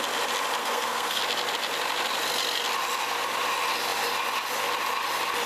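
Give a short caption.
Benchtop belt sander running steadily, with a clear Lexan (polycarbonate) lure body pressed against the moving abrasive belt, the plastic rasping on the belt as its edges are rounded off.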